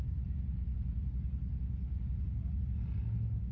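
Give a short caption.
Nissan enduro race car's engine running steadily at low revs with no revving, a deep rumble heard from inside the stripped cabin.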